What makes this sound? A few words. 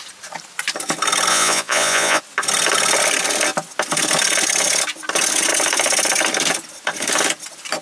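cordless drill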